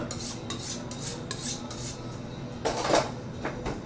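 Kitchen knife being sharpened on a steel: quick short scraping strokes of blade on rod, about three or four a second, then a louder, longer scrape about three seconds in.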